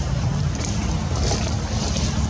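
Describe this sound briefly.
Steady outdoor background noise: a low rumble under a faint hiss, with no distinct events.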